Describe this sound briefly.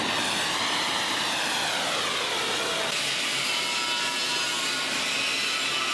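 Steady loud hiss of an oxy-fuel gas torch working the steel plate of an excavator bucket, over workshop noise.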